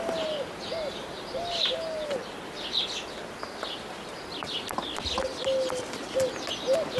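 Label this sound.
stone knocks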